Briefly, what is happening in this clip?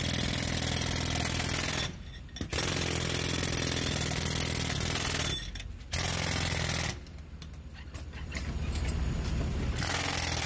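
Pneumatic jackhammer breaking up sidewalk pavement.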